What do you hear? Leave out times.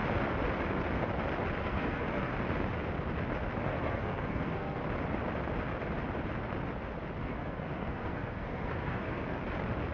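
Steady wind rush on the microphone of a Honda CB500F motorcycle cruising at highway speed, with its engine and tyre noise underneath.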